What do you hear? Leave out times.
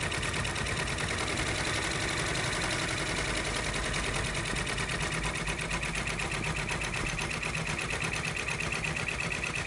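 Brother PR-620 six-needle embroidery machine stitching at speed: a rapid, even rattle of needle strokes that runs steadily without a break.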